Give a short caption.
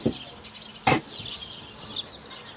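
Irregular soft smacks and sharp clicks of hands folding and pressing butter-soaked yufka dough sheets down onto a wooden table, about twenty over the span, unevenly spaced.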